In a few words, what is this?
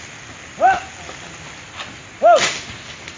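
human shout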